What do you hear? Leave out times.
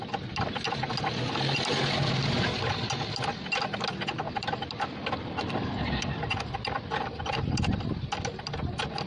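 Steel wrench clicking rapidly as a rusty castle nut is turned off a tie-rod end stud, with a sharp metallic click on each short swing.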